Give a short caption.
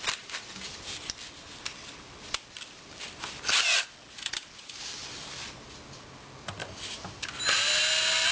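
Ryobi 18-volt cordless drill-driver spinning out a freshly hand-loosened bolt from a 4L80E transmission case, the fourth clutch housing retaining bolt.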